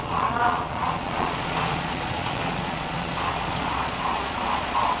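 Gravy being stirred in a skillet on a gas stove: soft scraping strokes repeating about twice a second over a steady hiss.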